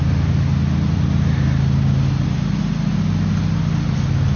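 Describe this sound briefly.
Steady low hum of a running motor.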